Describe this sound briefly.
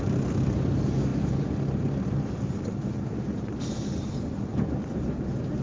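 Steady low engine and road rumble of a moving vehicle, heard from on board.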